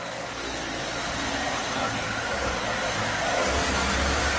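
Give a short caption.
Dyson Ball Multi-Floor 2 upright vacuum running steadily over carpet, going back over the area that the Kenmore upright has already cleaned.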